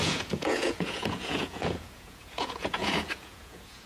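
Handling noise from the camera being moved and set in place: a run of knocks and rustles in the first two seconds, a few more about three seconds in, then quieter.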